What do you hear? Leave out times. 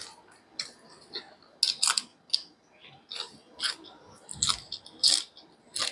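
Close-miked mouth sounds of a person eating chicken curry, rice and raw leafy greens: chewing with many short, irregular sharp clicks and wet smacks.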